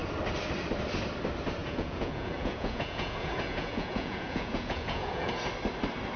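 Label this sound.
passenger train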